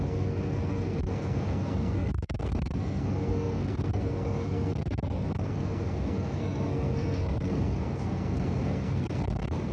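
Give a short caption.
Diesel engine of a 1999 New Flyer D40LF city bus idling steadily.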